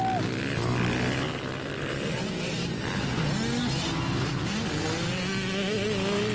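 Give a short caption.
Motocross bikes racing on a dirt track, their engines revving up and down as the riders work the throttle over the jumps and corners, the pitch rising and falling again and again.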